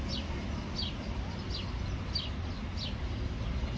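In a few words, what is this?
bird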